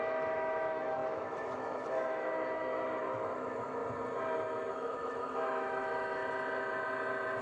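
Sampled diesel locomotive horn played through the onboard speaker of an MTH RailKing O scale SD45 model locomotive. It sounds three long blasts over the steady running noise of the model train on its track.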